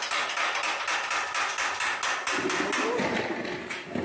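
Ratchet wrench clicking rapidly, about five or six clicks a second, as bolts are tightened on aluminium stage truss sections. The clicking grows fainter after about two and a half seconds.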